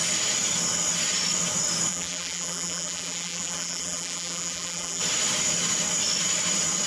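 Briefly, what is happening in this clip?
Chorus of night insects.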